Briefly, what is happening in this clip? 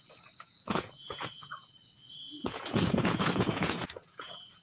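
Insects calling in repeated trains of fast high trills, with a few sharp clicks.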